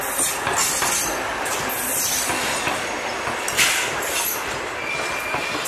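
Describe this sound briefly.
Passenger train's coaches rolling slowly past on the adjacent track, their wheels squealing against the rails in several thin high tones that come and go over a steady rumble.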